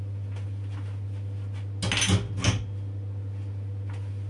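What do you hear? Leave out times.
Kitchen handling sounds.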